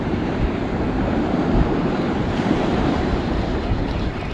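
Ocean surf breaking and washing up a sandy beach, swelling through the middle, with some wind on the microphone.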